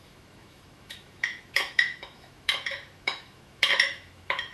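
A spoon scraping and clicking against the inside of a container as thick condensed milk is scooped out into a blender jar: a quick run of short scrapes and taps, two or three a second, starting about a second in.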